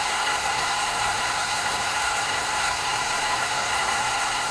Sound effects > Objects / House appliances
MACHAppl-Blue Snowball Microphone Hair Dryer, Turn On, Run, Turn Off, Low Nicholas Judy TDC
A hair dryer turning on, running at low and turning off.